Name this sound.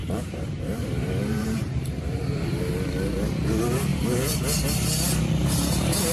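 dirt bike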